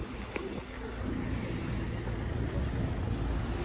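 Street traffic noise: a road vehicle going by, the noise building a little about a second in and then holding steady.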